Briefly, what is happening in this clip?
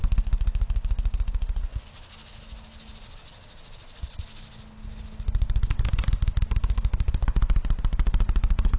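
Paper percussion.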